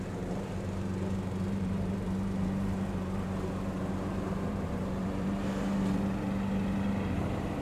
Eckernförder Str., Kronshagen, Deutschland - Power mower noise
Infernal noise of two power mower. Zoom H6 recorder, xy capsule
Kronshagen, Germany, 4 September 2017